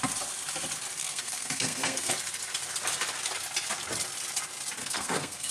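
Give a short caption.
Two eggs frying in butter in a pan, sizzling and spattering steadily, with many small clicks and pops through it.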